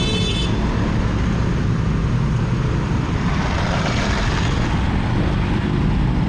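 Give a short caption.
A motor vehicle engine running steadily, with a low rumble and a rush of noise throughout.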